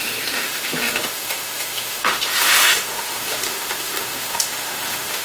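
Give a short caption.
Simple Green cleaner poured from a tin can into a small engine's plastic gas tank, a faint liquid trickle.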